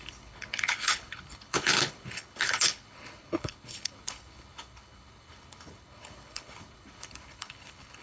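Double-sided 3D foam tape being pulled off and torn: three short, loud noisy bursts in the first three seconds. Faint paper rustles and small taps follow as paper leaves are pressed onto a paper pumpkin.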